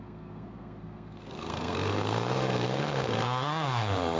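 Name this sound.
chainsaw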